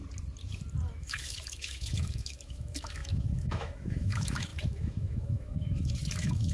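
Fish pieces being rubbed and rinsed by hand in a bowl of flour water, with water splashing and dripping. The splashing grows louder from about three seconds in, when water is poured from a plastic jug over the fish.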